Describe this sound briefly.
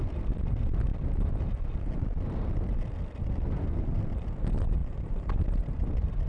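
Wind buffeting the microphone of a camera on a mountain bike ridden fast on a paved road: a steady low rumble of wind and tyre noise.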